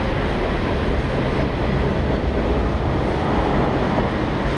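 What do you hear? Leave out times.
Freight train of tank cars rolling past just below, a steady loud rumble of steel wheels on rail.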